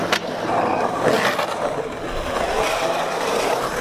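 Skateboard wheels rolling steadily over the concrete of a skate bowl, with one sharp knock about a third of a second in.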